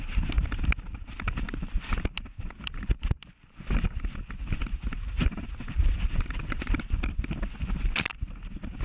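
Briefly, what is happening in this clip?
Heavy, irregular rumble of wind and jostling on a microphone strapped to a running dog's back, with many small knocks.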